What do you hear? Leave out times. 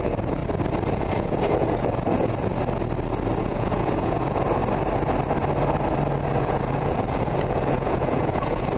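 Steady road noise and low drivetrain drone of a Hino Profia heavy truck on the move, picked up beneath the chassis beside the rear axle and its air springs.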